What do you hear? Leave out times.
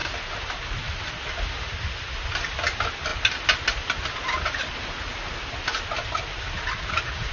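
Wind rumbling on the microphone.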